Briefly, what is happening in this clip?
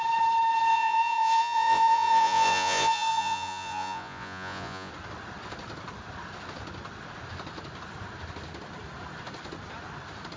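A 15-inch gauge steam train running past close by, the wheels rattling on the rails.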